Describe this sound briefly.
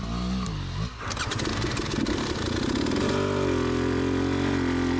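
KTM 300 XC two-stroke single-cylinder dirt bike engine revving up and down in short blips.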